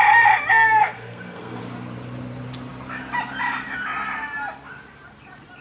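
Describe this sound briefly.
A rooster crows loudly.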